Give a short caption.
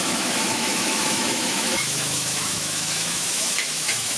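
Rice noodles sizzling and frying in a large shallow wok as they are stirred, with scattered clicks and scrapes of a metal spatula on the pan.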